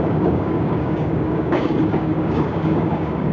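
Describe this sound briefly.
Sri Lankan rail car T1 515 running along the track, heard from its open side window: a steady running drone with wheel-on-rail noise and occasional clicks over rail joints.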